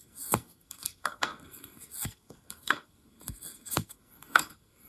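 Playing cards being slid one at a time off the front of a hand-held fan and tucked behind it, a soft, brief swish or flick of card stock roughly every half second.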